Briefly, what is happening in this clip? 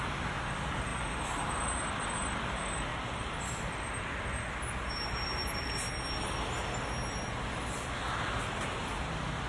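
Traffic on a multi-lane city avenue: steady road noise and engine hum from passing cars and motorbikes.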